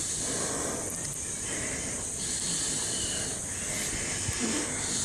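Diced carrots and green beans sizzling in hot oil in a frying pan, a soft steady hiss.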